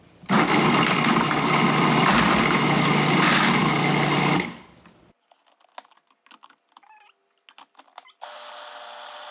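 Food processor motor running for about four seconds, its blade churning chickpeas, garlic, tahini, lemon juice and olive oil into a paste, then switched off suddenly.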